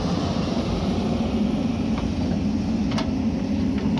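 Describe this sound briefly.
Hyundai 220 excavator's diesel engine running steadily as it works.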